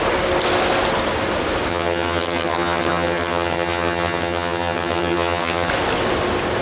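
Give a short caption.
Steady waterside wash of moving water and wind, with a faint engine hum from a passing ship that fades in and out.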